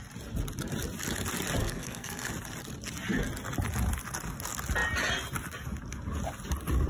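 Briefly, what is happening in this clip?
Tissue paper crinkling and rustling as a hand and a hamster move about in it, with close handling noise.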